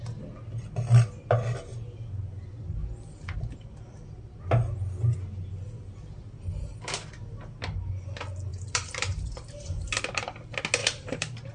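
Kitchen clatter of a frying pan and utensils: sharp knocks and clinks at irregular moments, coming thickest in the second half, over a steady low hum.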